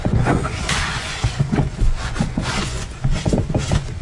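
Microfiber cloth wiping and rubbing the soaped leather web of a catcher's mitt: faint, irregular scuffing with scattered small knocks as the hands work the leather.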